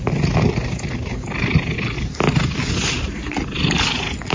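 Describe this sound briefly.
Domestic cat purring close to the microphone, a low rhythmic rumble with soft rustles and clicks of fur being handled.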